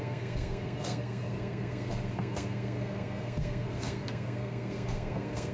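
Soft swishes and rustles of clothing and ankle-weight straps as a leg is lifted out to the side in standing hip abductions, with a dull thud of the foot on a floor mat twice, about three seconds apart. A steady low hum runs underneath.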